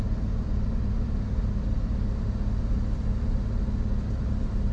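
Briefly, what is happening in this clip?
Steady hum of a car idling with its air conditioning running, heard from inside the cabin.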